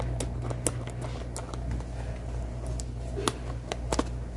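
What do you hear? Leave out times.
Hands handling and turning a cardboard smartphone box, making scattered light clicks and scratching sounds over a steady low hum.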